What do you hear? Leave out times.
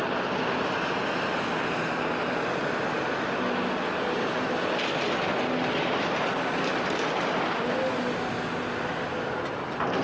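CAT 374F L excavator's C15 ACERT diesel and hydraulics running steadily with a faint hum while the boom swings and the bucket lowers.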